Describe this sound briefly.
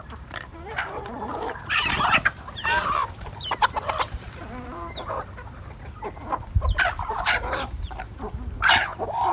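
Chickens clucking as they feed in a mixed flock.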